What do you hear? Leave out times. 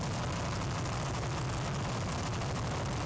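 Several vintage hot-bulb tractors with single-cylinder engines running steadily as they haul loaded trailers past. The sound is very loud and continuous, near the top of the recording's range.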